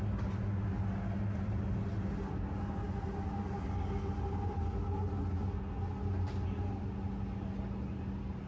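Travel trailer's electric slide-out motor running steadily as the room slide extends, a low mechanical hum heard from inside the trailer. The hum eases off near the end.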